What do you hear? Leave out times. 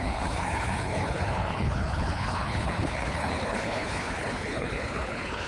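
Road traffic on a wet road: the tyres of passing cars hiss in slow swells, over a steady low rumble of wind on the microphone.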